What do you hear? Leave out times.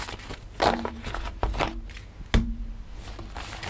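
Paper oracle cards being swept together across a table mat and shuffled by hand: a continuous rustling and sliding of card stock, broken by scattered sharp snaps of cards knocking together.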